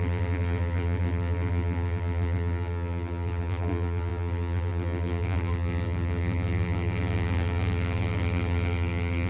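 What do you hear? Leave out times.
Small tractor engine running steadily while driving, pulling a trailer loaded with sand.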